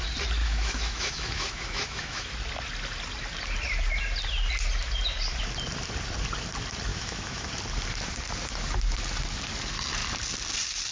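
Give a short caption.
A run of outdoor cooking sounds.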